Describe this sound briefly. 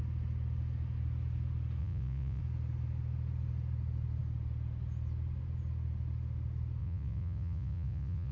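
Porsche 911's flat-six engine idling steadily, a low even hum heard from inside the cabin while the car stands in traffic.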